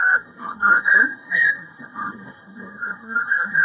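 Cockatiel whistling a run of short, clear notes, several a second. The notes are loud for about the first two seconds and softer after that.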